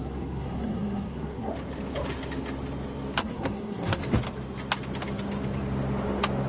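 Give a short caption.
Aircraft engines and propellers humming steadily, heard inside the cockpit, with a faint steady high whine.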